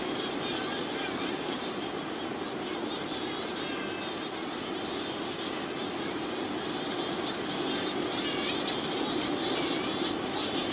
VGR; Sturmtaucher in der Nacht - Gmora; VGR; Oasis
Sturmtaucher im Liebesrausch